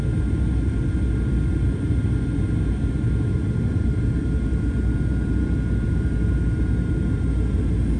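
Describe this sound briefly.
Steady cabin roar inside a Boeing 737-800 airliner in flight: CFM56-7B engine and airflow noise, deep and unchanging.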